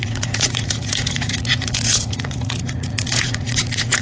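A Topps baseball card pack's wrapper being peeled and torn open by gloved hands: an irregular run of short crinkling crackles and tears.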